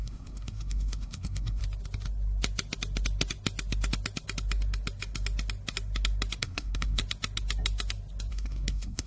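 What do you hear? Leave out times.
ASMR hand movements.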